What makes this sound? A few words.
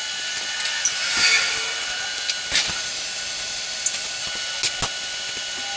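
hand tools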